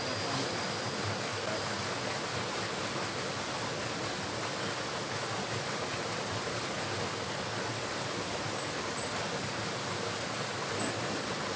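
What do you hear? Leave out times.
Steady rush of flowing water from a small stream.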